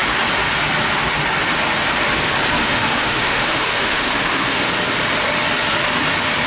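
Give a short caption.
Prewar Lionel electric toy trains running on tinplate track: a steady rattling clatter of wheels and motors with a few light clicks.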